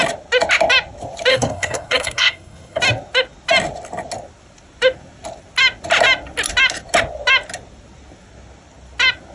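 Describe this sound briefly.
Zebra finches calling: many short calls, some single and some in quick irregular runs.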